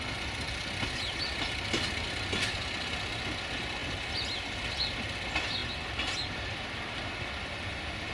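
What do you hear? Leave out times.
A train running at the station: a steady mechanical hum with several steady high tones over it and occasional light clicks.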